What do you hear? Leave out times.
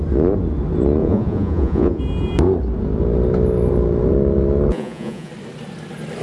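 Sport motorcycle engines revving in repeated quick blips, the pitch rising and falling, with wind rumbling on the microphone.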